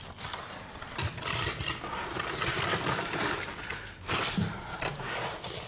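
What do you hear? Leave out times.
Someone rummaging through a wooden dresser: a drawer handled and papers and small objects shuffled, in an irregular run of scrapes, rustles and light knocks.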